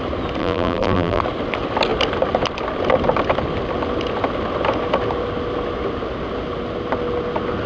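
Steady rain with a cluster of irregular sharp taps in the middle, like drops hitting a window pane. A faint steady hum comes in during the second half.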